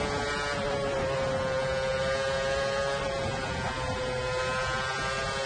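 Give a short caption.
Red Bull RB9 Formula One car's Renault 2.4-litre V8 at high revs on full throttle in fifth gear, heard from the onboard camera.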